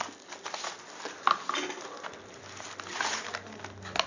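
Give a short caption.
Handling noise from a hand in a disposable plastic glove turning over a Logitech MK220 wireless keyboard: crinkling of the glove with scattered light plastic clicks and taps.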